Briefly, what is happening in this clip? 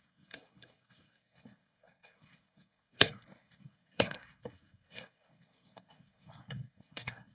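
Rusty iron rods clinking and knocking against one another as they are handled and set down in a pile.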